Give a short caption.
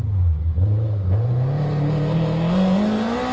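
Rally car's engine on a night special stage.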